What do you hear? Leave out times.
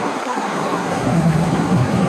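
Car driving on a town street: steady road and wind noise.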